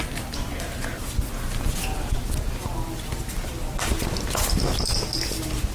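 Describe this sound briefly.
A house cat scuffling with a person's hand on a tile floor: scattered light taps and knocks.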